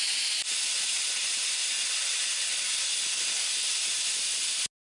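MIG welding arc on steel plate from a Lincoln Power MIG 210 MP, in short-circuit transfer: a steady, loud, hissing crackle. It dips briefly under a second in and cuts off suddenly near the end.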